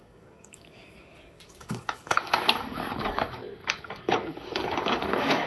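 Plastic carrier bag rustling and crackling as it is handled and pulled open by hand. It starts about two seconds in, after a quiet start.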